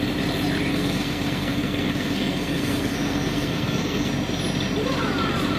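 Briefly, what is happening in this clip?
A steady, low mechanical rumble like a nearby engine running, with a couple of light clicks as small engine parts are handled.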